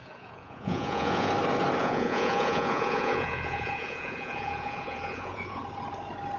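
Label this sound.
tractor engine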